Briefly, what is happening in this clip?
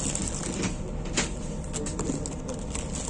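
Clear plastic wrapping crinkling and rustling in bursts as it is handled and pulled off a leather knife sheath, with a few light knocks of the cardboard box and its contents.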